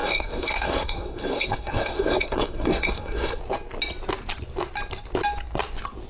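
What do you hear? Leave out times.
Close-miked mouth sounds of eating.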